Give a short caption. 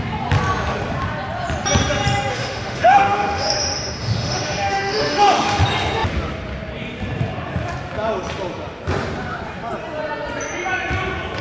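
Live court sound of a pickup-style basketball game in a large gym: a basketball bouncing on the hardwood floor in sharp, irregular knocks, with players' indistinct voices and calls, all ringing in the hall's echo.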